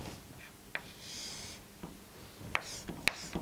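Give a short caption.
Chalk drawing lines on a chalkboard: short scraping strokes with sharp taps as the chalk meets the board, over a dozen taps in all.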